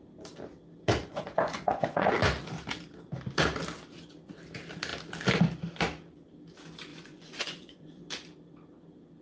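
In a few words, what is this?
pork rinds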